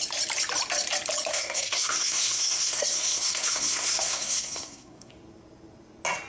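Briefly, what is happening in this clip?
Four raw eggs being beaten by hand in a stainless steel bowl.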